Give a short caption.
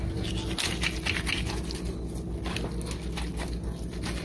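A fork and utensil pulling apart a roast pork shoulder on a foil-lined tray: faint clicks, scrapes and the meat tearing, with the foil crinkling, in several short clusters. A faint steady hum runs underneath.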